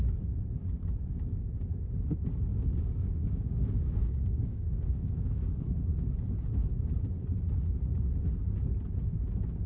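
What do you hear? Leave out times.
Steady low rumble of a car driving, heard inside the cabin: engine and tyre road noise, with a few faint ticks.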